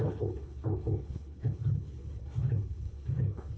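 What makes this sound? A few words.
knocks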